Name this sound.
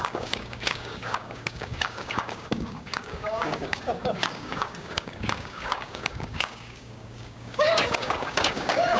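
hand slaps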